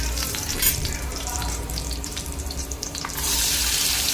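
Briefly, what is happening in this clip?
Whole spices frying in hot oil in a stainless steel pan, with a utensil knocking and scraping against the pan.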